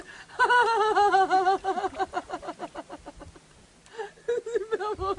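A woman's high-pitched laughter, quick repeated syllables in two runs with a lull around the middle.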